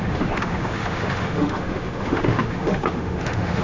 Port de Châtillon73310 Chindrieux, France - Au bord de l'eau
Sur la digue Sud du port de Châtillon, clapotis dans les rochers, conversations de plage en arrière plan, le lac du Bourget s'étend de toute sa longueur.